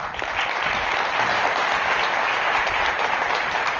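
Audience applauding: steady clapping that starts at once and begins to die away near the end.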